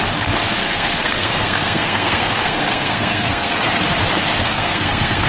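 Steady rush of falling water from a waterfall.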